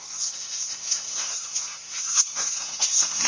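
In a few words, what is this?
dog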